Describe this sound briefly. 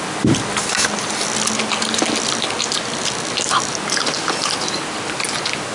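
A West Highland white terrier crunching and chewing a piece of grilled chicken gristle.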